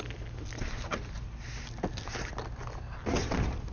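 Handling noise from a zippered soft carrying case being lifted off a table and set aside: a few light clicks and rustles, then a couple of dull thumps near the end as it is put down.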